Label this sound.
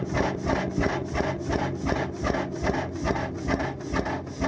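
hot bulb engine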